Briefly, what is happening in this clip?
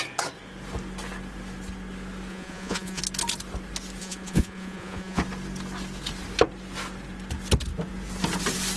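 Repeated clicks, knocks and clinks of cookware and camp kitchen gear being handled in a truck camper's kitchen.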